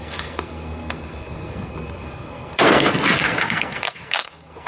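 A single shot from a .303 Lee-Enfield bolt-action rifle about three seconds in, its report rolling away for about a second. It is followed by sharp metallic clacks of the bolt being worked to extract and eject the spent case, one with a brief high ring.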